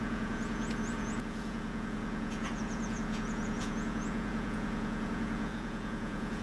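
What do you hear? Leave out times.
A narrowboat's diesel engine running steadily while moored, kept running to power the washing machine on board.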